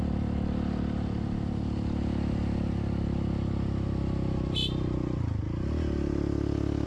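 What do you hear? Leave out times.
Motorcycle engine running steadily while riding.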